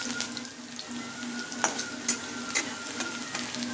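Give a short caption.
Chopped onions sizzling in hot sunflower oil in a metal kadhai as they fry toward light brown, with a metal spatula scraping and clicking against the pan as they are stirred.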